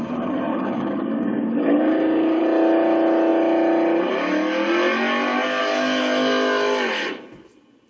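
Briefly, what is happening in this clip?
1967 Chevrolet Camaro engine running hard during a burnout and donut.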